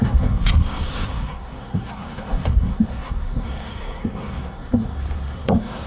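Wide paint-marker nib rubbing across a hard plastic bin lid as a tag is written, with handling noise and scattered light knocks and clicks. A sharp click about five and a half seconds in is the loudest.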